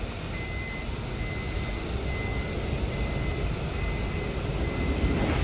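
Steady low rumbling background noise with no speech, with a faint high tone that breaks on and off, and a short louder burst of noise near the end.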